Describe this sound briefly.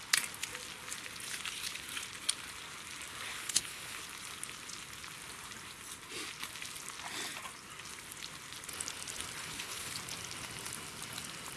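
Meat frying in a steel cooking disc over a campfire: a steady faint sizzle with scattered sharp clicks and crackles.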